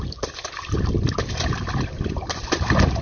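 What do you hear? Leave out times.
Wet mud sloshing and splattering as baby elephants wallow and shove each other in a mud bath, in irregular splashes with no steady rhythm.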